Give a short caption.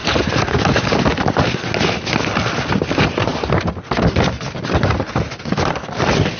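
Sheet of paper rustling and crinkling close to the microphone, with irregular crackles as it is handled and folded.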